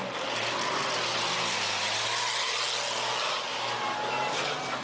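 Engines of several cars running as they race around a dirt track, a steady mechanical hum under a wash of noise.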